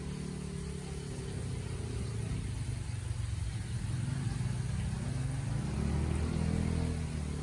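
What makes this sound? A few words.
vehicle engine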